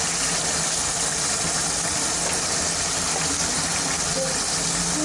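Meat curry sizzling steadily in its masala in a metal pan: an even hiss with a few faint ticks.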